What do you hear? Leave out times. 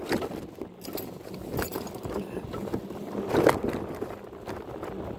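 Bicycle riding noise: a steady rumble of the ride, with several short rattles and clatters over bumps.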